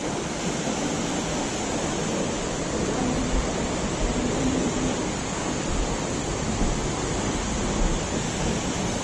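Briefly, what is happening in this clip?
Loud, steady rushing of a waterfall cascading over rocks into a pool.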